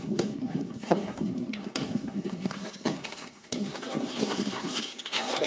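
Hammer blows striking a plastered brick wall during demolition: a run of sharp knocks at an uneven pace, about one a second.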